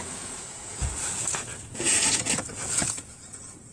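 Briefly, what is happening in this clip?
Wooden arrows being pulled out of a foam archery target by hand.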